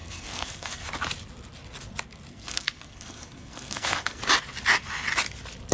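Padded paper mailer being handled and opened: paper crinkling and tearing in irregular strokes, loudest about four and a half seconds in.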